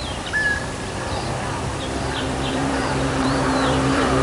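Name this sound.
bird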